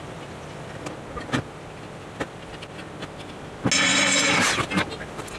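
Electric drill running briefly, boring a hole into the metal plate of a generator end cover, for about a second starting about three and a half seconds in. A few light clicks and taps of metal parts being handled come before and after.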